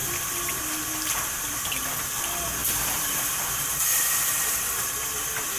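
Pot of fish and vegetable soup simmering with a steady low hiss. About four seconds in there is a brief louder rush as a handful of chopped green onions drops into the hot broth.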